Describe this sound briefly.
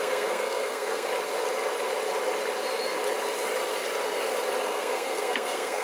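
Pot of mixed vegetable curry simmering with a steady bubbling hiss.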